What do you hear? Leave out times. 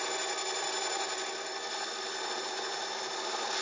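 Metal lathe running while cutting steel, starting with a 1-inch drill bit fed into the work from the tailstock: a steady whine of several tones from the motor and gearing.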